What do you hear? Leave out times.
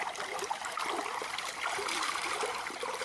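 Shallow stream water splashing and sloshing irregularly as a person wades and dips a turtle and a fish in it, over the stream's steady trickle.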